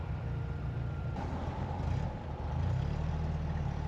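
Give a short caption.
1985 Toyota Pickup 4x4's engine running as the truck pulls away, its pitch rising and falling several times as it is revved and eased off, with a few sharp clicks in between.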